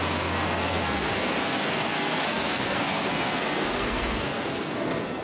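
Sea surging into the limestone chasms and blowholes of the Pancake Rocks: a steady, loud rush of churning surf that eases slightly near the end.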